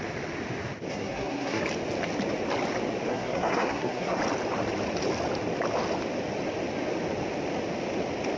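Shallow river flowing over rocks, a faint steady rush of water, with a few faint clicks and knocks during the first half.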